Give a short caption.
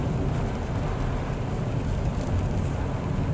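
Steady low rumble of a car driving on a snow-covered road, heard from inside the cabin.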